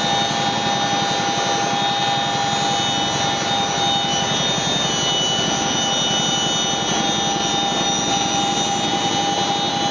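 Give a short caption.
Boeing CH-47 Chinook's twin turbine engines and tandem rotors running steadily, heard from inside the cabin at the open cargo-hook hatch.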